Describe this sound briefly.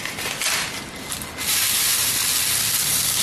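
Resin diamond-painting drills poured from a plastic bag into a plastic drill tray.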